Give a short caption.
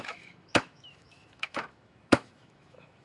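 Green bamboo being chopped with a blade.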